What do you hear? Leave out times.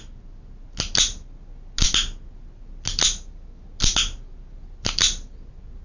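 Plastic Jedo Plus mechanical-pencil lead case being pressed.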